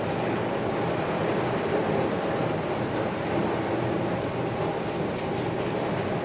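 Heavy rain falling steadily on a window, a dense even patter with a few sharper single drops.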